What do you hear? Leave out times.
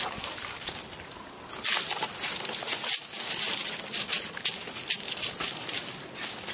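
Dry leaf litter and twigs crackling and rustling as dogs move about and nose through them close to the microphone: a dense, irregular crackle that swells and fades.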